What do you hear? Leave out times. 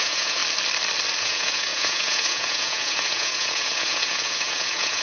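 Green pepper pieces frying in shallow hot oil in a small pan: a steady, even sizzle with no breaks.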